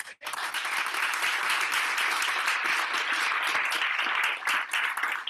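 Audience applauding: a few separate claps, then steady loud applause from about half a second in.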